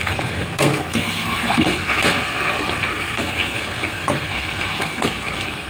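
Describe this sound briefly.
Fish-head pieces frying in hot oil in a metal kadai, sizzling, with a steel spatula clicking and scraping on the pan as they are stirred. Later, grated ash gourd sizzles in the pan, louder, and the sound breaks off briefly a few times.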